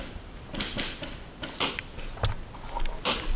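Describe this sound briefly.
Scattered sharp pops of paintball markers firing around the field, irregular and at different distances.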